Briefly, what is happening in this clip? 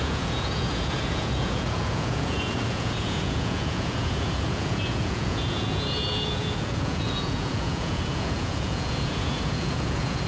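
Dense, slow-moving city traffic on a wet road, a steady mix of engines and tyre noise from cars, auto rickshaws and scooters.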